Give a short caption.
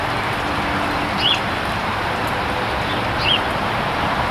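Steady rain hiss.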